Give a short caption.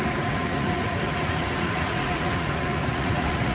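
Steady machine hum with several constant whining tones: a Daewoo Puma 200MS CNC turn-mill center running its C axis, with a shop air compressor running underneath.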